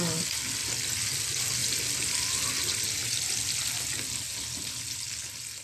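Batter-coated banana pieces deep-frying in hot oil: a steady crackling sizzle that fades away near the end.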